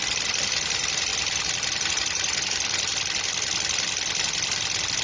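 Toyota Vios engine idling steadily, a constant low hum and hiss.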